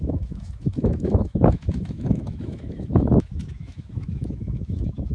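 A pony's hoofbeats on a soft all-weather arena surface as it moves around the ring: a run of irregular, dull thuds.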